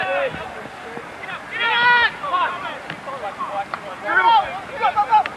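Short, unintelligible shouts called out across an outdoor soccer field during play, four separate calls, heard at a distance on camcorder audio.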